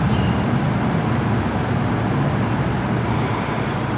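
Steady low background rumble with a faint hum, no speech.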